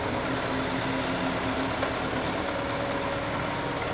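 Wheeled excavator's diesel engine running steadily as it digs and lifts soil, with a light knock about halfway through.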